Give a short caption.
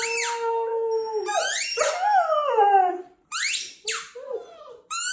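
Huskies howling and yipping in a run of short, high calls, one after another with short gaps, most falling in pitch, a few drawn out into brief howls.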